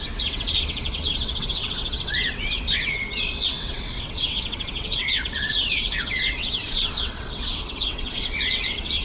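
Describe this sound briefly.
Morning chorus of many small birds singing and chirping over one another without pause, with a steady high-pitched tone running beneath the calls and a faint low rumble.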